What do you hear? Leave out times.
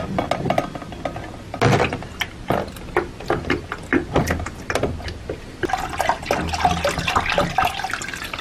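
Small steel trap parts and wire handled and rubbed on a bench, with many light clicks and knocks.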